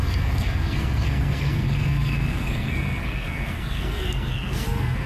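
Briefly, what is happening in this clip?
Small birds chirping in the background, short high chirps scattered throughout, over a steady low outdoor rumble.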